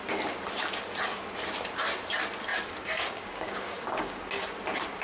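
Wooden spatula stirring and scraping thick masala paste as it fries in a kadai, a run of irregular short scrapes over a faint sizzle. This is the masala being roasted with its spices until the oil separates.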